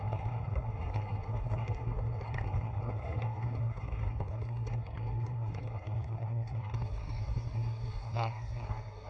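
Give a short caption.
Steady low rumble of wind and tyre noise on a handlebar-mounted camera while a bicycle rides over pavement, with a few small knocks from bumps.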